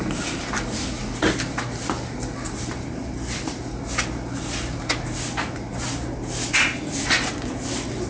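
A child's balance bike being pushed along on concrete: feet scuffing and small knocks, with one sharper knock about one and a half seconds in, over a steady low hum.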